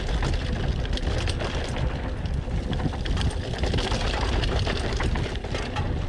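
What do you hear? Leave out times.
Mountain bike riding fast down a rough dirt trail: heavy wind rumble on the microphone over tyre noise, with frequent clicks and rattles from the bike as it hits bumps.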